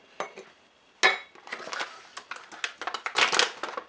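A plastic supplement pouch rustling as it is picked up and handled, in a few short bursts that are loudest near the end. A metal measuring spoon gives a few small clicks.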